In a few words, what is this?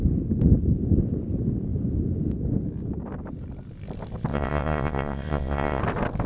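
dirt bike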